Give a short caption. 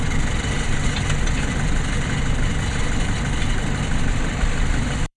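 Engine of a horse-drawn hay baler running steadily, a low hum under a rattling mechanical noise.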